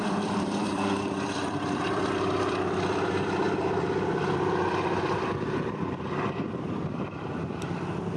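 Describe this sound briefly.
Float-equipped de Havilland DHC-2 Beaver taking off, its radial engine and propeller running loud and steady at takeoff power.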